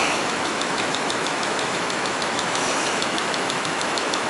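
deps TODDRAT blade surface lure being retrieved along the surface, its swinging blade knocking against the lure body in a quick, even clicking of about five or six clicks a second, the 'kako kako' that draws bass. One sharper, louder knock right at the start.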